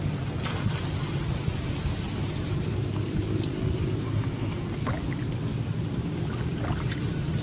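Steady low rumbling noise throughout, with a few faint splashes from a macaque swimming in shallow water and climbing out.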